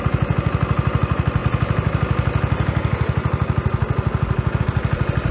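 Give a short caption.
An engine running steadily at an even speed, with a fast, even beat of firing pulses throughout.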